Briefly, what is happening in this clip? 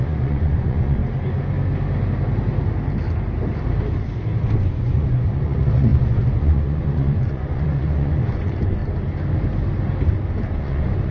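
Scania K320UB city bus's rear-mounted diesel engine droning under way, heard from inside the cabin with road noise and light rattles.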